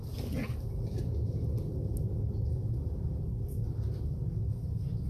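Steady low rumble of wind buffeting the microphone, with one short higher-pitched sound about half a second in and a few faint clicks.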